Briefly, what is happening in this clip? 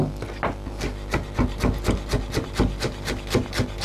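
Chef's knife chopping chives on a wooden cutting board: a few scattered knocks.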